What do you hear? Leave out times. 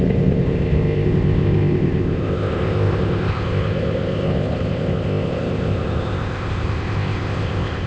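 Sport motorcycle engine pulling under acceleration.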